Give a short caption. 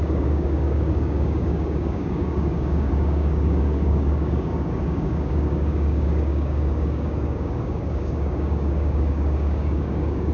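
Steady cabin noise inside an Airbus A320: a loud low drone with rushing air.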